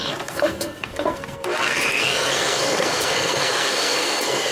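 A few light knocks and clinks, then about a second and a half in an electric hand mixer switches on, its motor whining up to speed and then running steadily as the beaters whip creamed butter, sugar and eggs in a stainless steel bowl.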